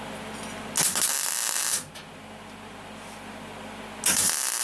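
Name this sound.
welder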